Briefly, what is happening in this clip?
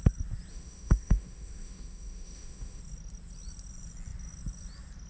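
Outdoor creekside ambience: insects chirping in a steady, high, pulsing pattern over a low rumble, with a few sharp knocks.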